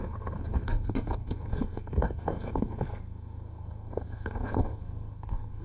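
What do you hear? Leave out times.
Handling of a DVD box set and its plastic wrapping: scattered rustling and clicking of plastic DVD cases and packaging.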